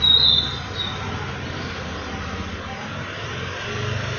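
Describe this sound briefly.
Rumble of passing road traffic.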